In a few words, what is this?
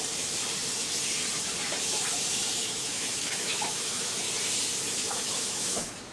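water tap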